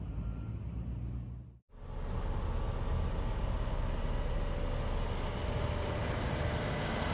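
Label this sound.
dump truck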